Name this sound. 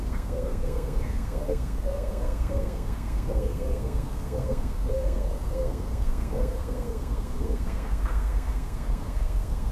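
bird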